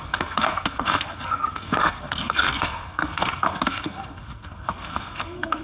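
Hockey sticks knocking against a puck, each other and the snow-covered road: sharp, irregular clacks in quick clusters, easing off for a second or so about four seconds in.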